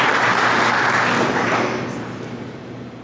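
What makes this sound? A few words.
applause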